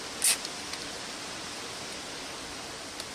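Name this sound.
cable tie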